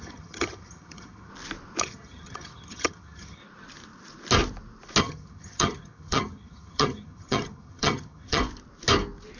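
Pileated woodpecker pecking at a wooden platform feeder: a few scattered knocks, then about halfway through a run of nine heavy, evenly spaced knocks, a little under two a second.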